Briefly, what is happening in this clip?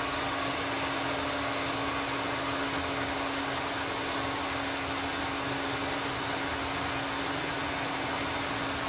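Bridgeport vertical milling machine running on a variable frequency drive, a steady hum, as the cutter is fed around a hole to shape the part.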